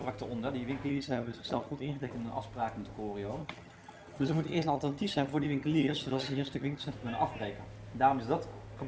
Wijk C, Utrecht, Niederlande - future plans
someone explaining the plans for the development of the inner city of utrecht to students in an information center
Utrecht, The Netherlands, 7 May